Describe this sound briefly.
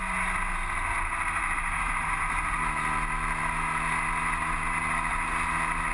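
Onboard sound of a 1960 Cooper T-52 Formula Junior's four-cylinder engine at racing speed.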